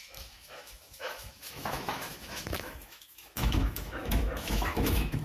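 Australian shepherds moving about close by on a tiled floor, with scattered light clicks. About three seconds in comes a sudden, loud, rumbling rustle right at the microphone, lasting about two seconds.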